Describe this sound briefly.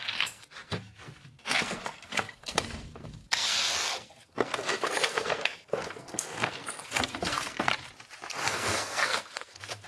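Demolition of a plywood camper interior: cordless drills running in short spells to back out screws, mixed with plywood panels cracking, being pried off a steel-tube frame and dropped with irregular thuds and knocks.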